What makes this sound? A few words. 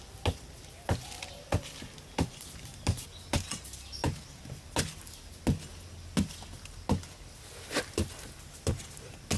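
pick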